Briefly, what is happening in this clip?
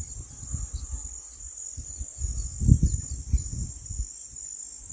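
A steady high-pitched chorus of insects.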